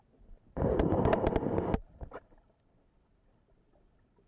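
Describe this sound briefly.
Muffled water sloshing and bubbling around an underwater GoPro housing.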